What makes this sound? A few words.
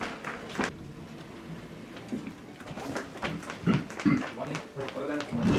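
sliding door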